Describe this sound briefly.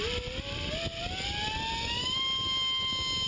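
Turnigy SK3 3659-1900kv inrunner brushless motor spinning a speed propeller on a six-cell pack.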